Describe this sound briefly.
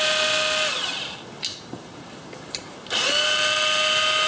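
Cordless drill/driver backing screws out of a plastic servo housing.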